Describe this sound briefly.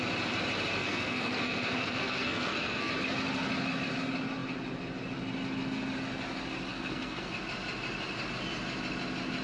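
Caterpillar D11 bulldozer's diesel engine running steadily.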